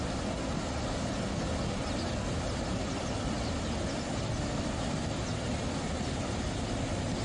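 Steady rush of river water pouring over a low weir and churning white below it, a dense, even noise.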